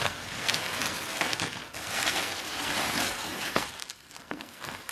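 Bubble wrap and plastic packaging rustling and crinkling as a wrapped package is pulled out of a cardboard box, dying down about three and a half seconds in.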